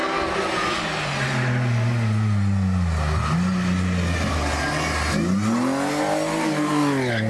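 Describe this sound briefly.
Hill-climb racing cars passing close one after another at full throttle.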